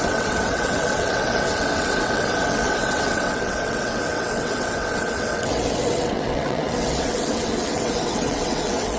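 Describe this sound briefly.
Airbrush spraying paint with a steady hiss over the lower steady noise of a spray booth fan.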